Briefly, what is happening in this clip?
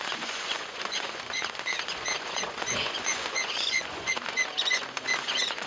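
African wild dogs feeding on an impala carcass: many small clicks and crackles of tearing and chewing, with many short, high chirps scattered over them.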